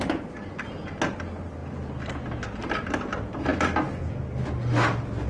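Hand screwdriver driving screws through the steel side of a PC tower case into a DVD burner: irregular metallic clicks, taps and scrapes as the screws are turned and seated.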